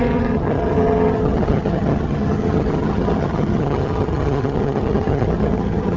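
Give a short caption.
Kawasaki ZX-10RR inline-four with its exhaust baffle removed, running fully open while riding: the engine pulls with its pitch climbing and stepping down a few times under heavy wind rush.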